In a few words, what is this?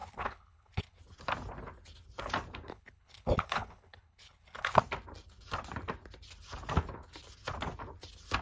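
magazine pages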